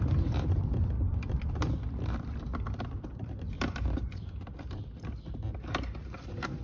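Small plastic clicks and ticks of an automotive wiring connector being worked loose and unplugged under a car's dashboard, with a few sharper clicks about one and a half, three and a half and six seconds in.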